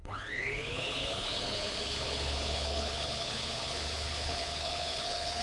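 Huspanda HCD2551 255 mm miter saw's 1600 W brushed motor starts about a quarter-second in. Its whine rises in pitch over about a second and a half, then the saw runs steady at full speed with no load on the blade.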